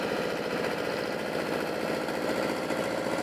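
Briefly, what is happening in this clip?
Farm diesel engine running steadily with a clattering note: a small O&K wheel loader working manure.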